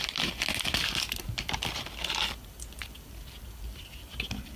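Foil wrapper of a trading-card pack being torn open and crinkled, in quick crackly bursts over the first two and a half seconds.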